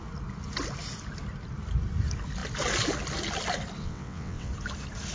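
Lake water splashing and sloshing as a carp is released from a landing net into the shallows, with a short splash about a second in and a louder, longer burst of splashing around three seconds in. A steady low rumble of wind on the microphone lies underneath.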